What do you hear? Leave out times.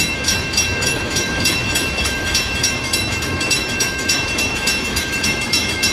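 Grade-crossing signal's mechanical bell ringing in rapid, even strokes over the rumble and clatter of tank cars rolling through the crossing. The rumble fades as the train clears.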